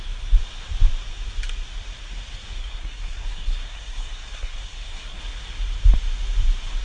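Wind buffeting the microphone in uneven low gusts, over a steady rush of water.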